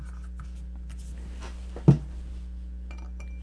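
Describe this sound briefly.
Small clicks and taps as fingers handle circuit boards in a small glass bowl of solvent.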